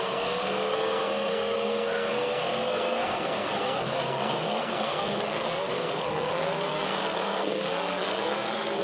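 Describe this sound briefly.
Several demolition derby cars' engines revving up and down at once, their pitches rising and falling and overlapping, over a loud steady din.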